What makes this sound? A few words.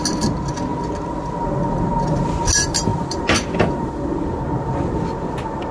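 dough kneading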